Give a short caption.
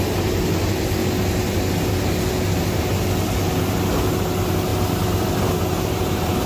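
Vardhman VCH-2200 tracked combine harvester running while cutting a paddy crop: a steady engine hum with the clatter of the machinery.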